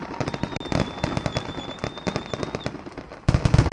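Aerial fireworks shells bursting, with a dense run of rapid crackling pops and a louder cluster of heavier bangs about three and a half seconds in.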